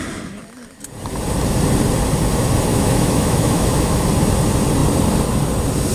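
Hot-air balloon's propane burner firing: a blast that stops about half a second in, then after a short pause a long, steady roar from about one and a half seconds in, heating the envelope as the balloon lifts off.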